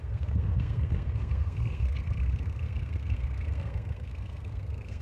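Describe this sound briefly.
Low, uneven rumble of a slowly ridden two-wheeler, with wind buffeting the microphone.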